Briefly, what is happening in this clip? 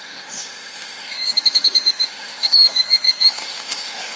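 High-pitched animal calls.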